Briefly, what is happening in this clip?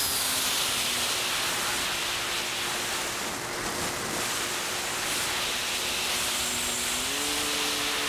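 Electric motor and propeller of an Ares Gamma Pro RC plane, heard from a camera mounted on the aircraft beside the prop: a steady hum under heavy wind rush.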